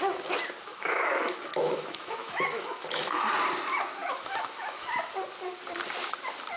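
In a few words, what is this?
puppies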